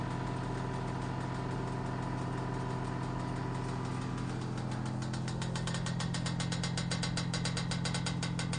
from/behind window, Mladinska, Maribor, Slovenia - grater touching glass pot, electric oven with ventilator, apple pie
15 April, 19:49